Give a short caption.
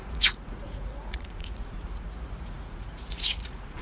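Black cloth harness tape being pulled off its roll and wound around a bundle of wires.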